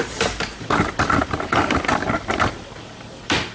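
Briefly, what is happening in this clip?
Drawing instruments being handled on a drawing board.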